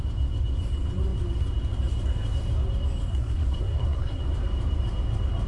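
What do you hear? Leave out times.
Class 20 diesel-electric locomotive drawing slowly closer along the track, its engine a steady low rumble, with a thin steady high whine over it.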